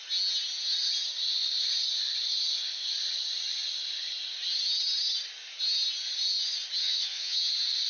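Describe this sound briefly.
Cicadas singing loudly: a steady high-pitched buzz broken by stretches of rapid pulsing.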